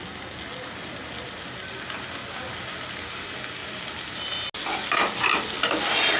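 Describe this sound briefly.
Metal spatula scraping and knocking around an aluminium pot as a thick curry is stirred, over a steady sizzle of frying.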